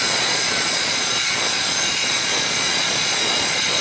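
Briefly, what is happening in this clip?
Angle grinder with an abrasive disc grinding the face of a steel bar, a steady high whine over a continuous grinding rasp.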